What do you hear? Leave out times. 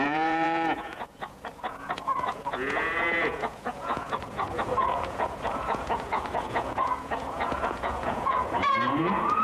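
Video countdown leader.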